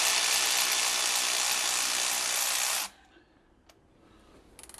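A loud steady hiss for about three seconds that cuts off suddenly, then a socket ratchet clicking rapidly near the end as a spark plug is undone.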